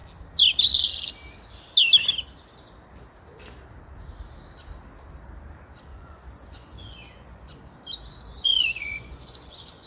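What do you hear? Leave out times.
European robin singing: short, high, varied warbling phrases, some sliding downward, coming in bursts with pauses between.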